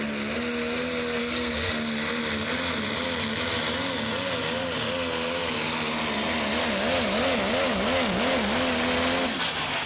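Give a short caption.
Green Ford pickup's diesel engine pulling a weighted sled under full load.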